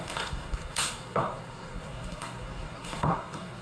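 A deck of oracle cards being shuffled by hand, with sharp slaps of cards: one about a second in, another just after, and the loudest a little past three seconds, along with lighter ticks of cards riffling.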